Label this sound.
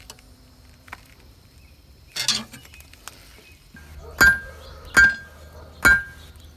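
welder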